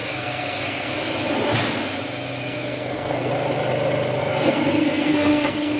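Automatic punching and roll-forming line running: a steady mechanical hum with one knock a little under two seconds in, and a higher steady tone joining about three-quarters of the way through.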